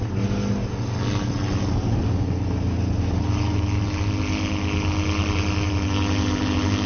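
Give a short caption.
Four-cylinder engine of an IMCA Sport Compact dirt-track race car heard from inside the cockpit, its revs climbing and falling as it is driven.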